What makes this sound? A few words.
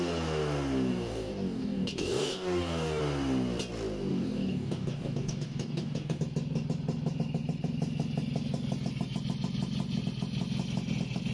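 motorcycle engine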